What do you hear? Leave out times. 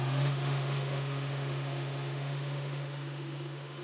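Engine of a pulling vehicle running under full throttle as it drags the weight sled down the pulling track.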